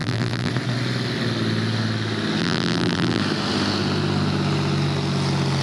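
Volvo F-series truck's diesel engine working under full load as it pulls a weight-transfer sled, a steady, loud engine note that becomes more distinct about a second in.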